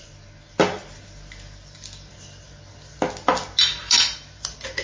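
Kitchenware being handled: one sharp clink about a second in, then a quick run of four or five clinks and taps in the second half, as an egg-wash bowl, fork, brush and seed jar are picked up and set down.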